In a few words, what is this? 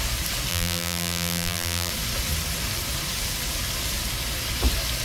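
frying vegetables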